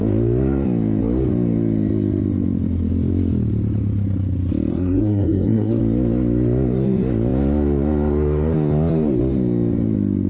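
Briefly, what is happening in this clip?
Thumpstar pit bike's single-cylinder four-stroke engine, heard from on board, revving hard and backing off over and over as the throttle is worked through the corners and straights.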